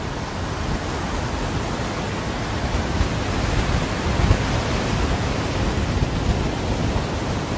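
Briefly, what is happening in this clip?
Sea waves breaking and washing up a sandy beach.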